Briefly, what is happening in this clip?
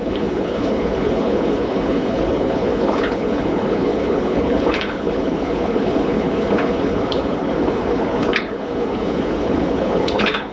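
Hand-swung fly press pressing a red-hot steel bar held in tongs.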